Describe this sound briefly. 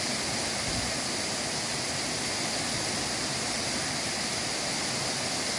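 Waterfall pouring down a rock face: a steady, unbroken rush of falling water, with a couple of brief low bumps.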